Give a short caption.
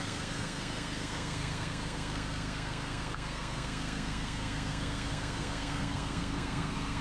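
Kärcher K4 pressure washer rinsing a car: a steady hiss of the water jet striking the paintwork over the hum of the running pump motor.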